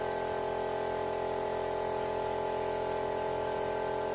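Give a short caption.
Small portable air compressor running: a steady motor whine over hiss.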